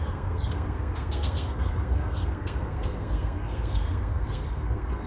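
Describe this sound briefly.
Small birds chirping steadily.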